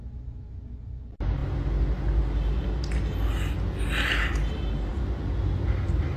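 A kitten mewing twice, in short high-pitched cries about four seconds in and again near the end, over a steady low rumbling background noise.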